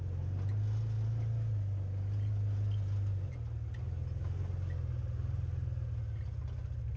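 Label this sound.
UTV engine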